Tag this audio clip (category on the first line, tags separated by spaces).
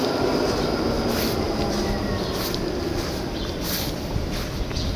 Soundscapes > Urban
Tampere recording tram